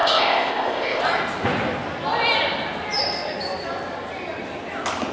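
Voices and chatter echoing through a large gymnasium, with a basketball bouncing on the hardwood court.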